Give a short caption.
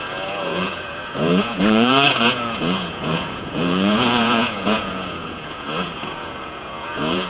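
Husqvarna 125 dirt bike engine, heard from the rider's helmet, revving up and down again and again as the throttle is worked.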